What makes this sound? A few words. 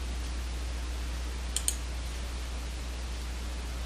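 computer mouse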